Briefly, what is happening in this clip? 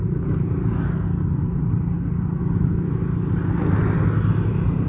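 Steady drone of a moving road vehicle's engine with road noise, heard while travelling along the road.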